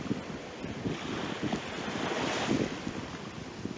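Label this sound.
ocean waves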